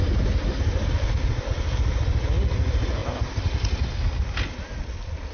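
Motorcycle ride with the engine running and wind rumbling on the microphone; the noise eases over the last couple of seconds.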